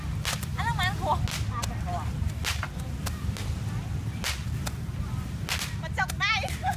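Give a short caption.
Small fireworks cracking and popping at irregular moments, about fifteen sharp reports, over a steady low rumble.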